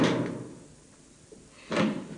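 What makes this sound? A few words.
door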